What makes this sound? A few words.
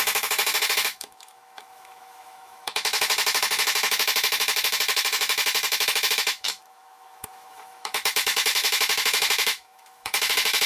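mechanical clatter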